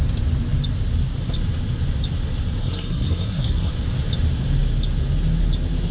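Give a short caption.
Car cabin rumble of engine and road noise while driving, steady and low.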